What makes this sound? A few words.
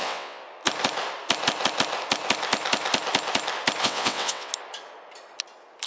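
pistol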